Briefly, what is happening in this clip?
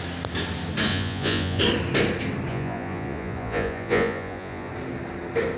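Repeated sharp knocks, about a dozen, irregularly spaced and some in quick pairs, over a faint steady low hum.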